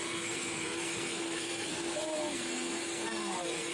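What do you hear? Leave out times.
Vacuum motor running steadily with a constant whine.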